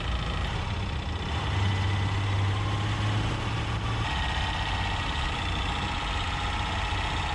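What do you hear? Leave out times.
1965 Unimog's engine running as the truck is driven, heard from inside its cab. Its low note steps up and down several times.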